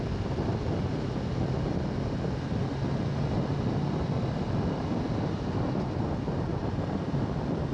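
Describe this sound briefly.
Motorcycle riding on a rough, patched road: a steady rush of wind and tyre noise.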